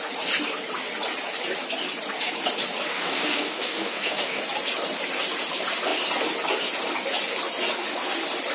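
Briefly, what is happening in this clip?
Water running steadily, a continuous rushing with small splashes and no breaks.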